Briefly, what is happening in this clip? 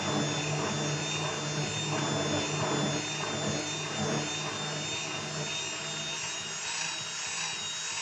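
Stainless immersion (stick) blender running in a bowl of coffee soap batter.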